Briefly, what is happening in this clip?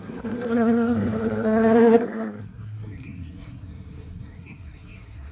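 Honeybees buzzing close by.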